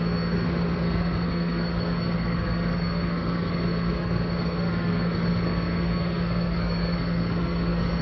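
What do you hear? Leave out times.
Cessna 182 Skylane's piston engine and propeller droning steadily in cruise flight, heard inside the cabin as a constant low hum over a dense rush.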